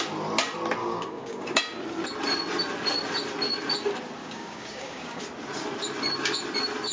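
Hand-cranked bead roller turning a stainless-steel cylinder between its rollers: a steady grinding rattle of the gears and rolling metal, with scattered clicks. Twice, a run of short high chirps comes in.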